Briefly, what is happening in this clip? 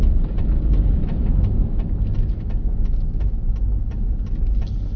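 A motor vehicle driving: a steady low rumble of engine and road noise.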